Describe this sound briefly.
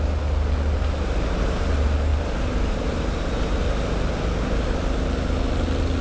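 Triumph Street Scrambler 900's parallel-twin engine running through its Zard aftermarket exhaust while riding, the revs rising and falling through the corners over a heavy low rush of wind on the bike-mounted microphone.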